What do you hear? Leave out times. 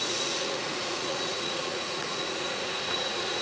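Boeing 767-300 freighter's jet engines running at taxi power: a steady rushing hum with a thin high whine on top.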